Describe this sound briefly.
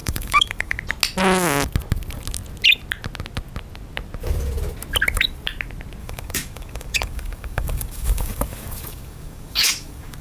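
Budgerigars chirping and chattering in short scattered bursts, with sharp clicks from their beaks and feet tapping on a glass hand mirror.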